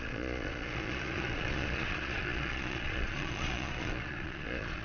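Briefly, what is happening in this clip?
KTM motocross bike's engine, heard from the bike itself, running under load and revving up and down through the gears.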